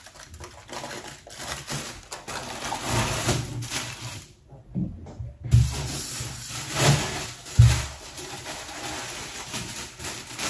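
Rustling and crinkling handling noise, with scattered clicks and a few soft low knocks.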